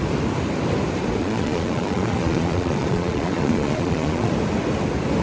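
Fast-flowing mountain river rushing steadily over rocks and small rapids.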